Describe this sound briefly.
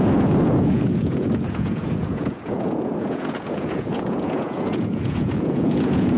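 Screechin' Eagle wooden roller coaster train running along its wooden track.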